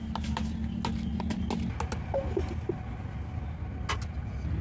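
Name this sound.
rice handling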